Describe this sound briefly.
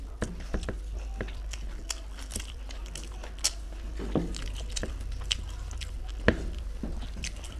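Masala muri (spiced puffed rice) being chewed and crunched close to the microphone, with irregular crisp crackles and clicks throughout.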